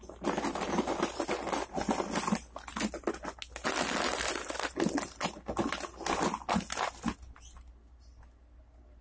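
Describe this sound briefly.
Clear plastic snack bags crinkling and rustling as they are handled, in irregular bursts with short pauses.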